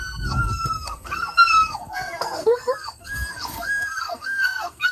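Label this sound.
puppy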